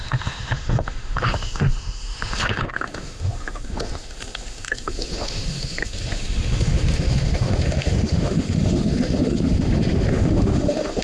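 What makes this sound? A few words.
scuba bubbles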